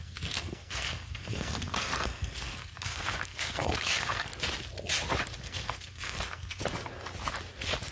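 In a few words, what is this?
footsteps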